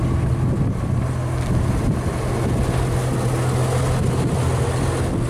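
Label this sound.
locomotive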